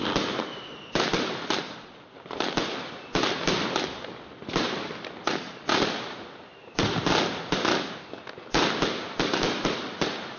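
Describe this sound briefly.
Royal Fireworks 'Fireworks for all' consumer fireworks cakes firing a continuous barrage.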